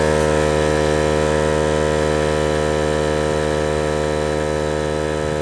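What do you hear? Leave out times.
Harbor Freight portable 12-volt air compressor running steadily with a humming motor tone, pumping air through its coiled hose to reinflate an aired-down tire. The sound slowly gets quieter across the stretch.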